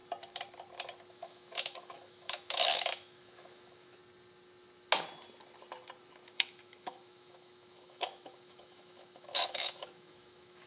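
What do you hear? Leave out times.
Hand ratchet turning a hex-bit socket on an extension to loosen the Allen bolts that hold a motorcycle's rear brake disc to the wheel hub. The pawl clicks in irregular short runs, with scattered clinks of metal tools.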